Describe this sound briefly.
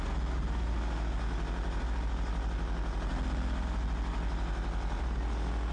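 Car-audio subwoofers playing a loud, steady, very deep bass tone with droning overtones.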